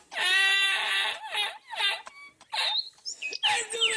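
A man's uncontrollable, high-pitched wheezing laughter in several long bursts, with squeaky falling squeals near the end: the 'Spanish laughing guy' meme laugh.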